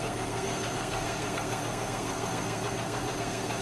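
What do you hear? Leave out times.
Steady low mechanical hum with several fixed pitches and a faint thin high tone above it, unchanging in level.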